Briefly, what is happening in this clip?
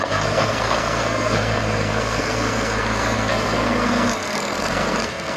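Caterpillar 424B backhoe loader's diesel engine running under load as the front loader bucket digs into and lifts soil, with a few sharp clanks.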